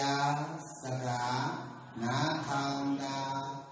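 A man's voice chanting Buddhist Pali verses in long notes held at an even pitch. There are two phrases, with a short breath-pause between them.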